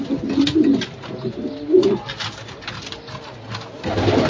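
Domestic pigeons cooing in a loft: low, warbling coos, with a short rustle near the end.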